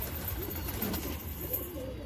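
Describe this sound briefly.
Domestic pigeons cooing over and over, with a few sharp wing flaps as birds land.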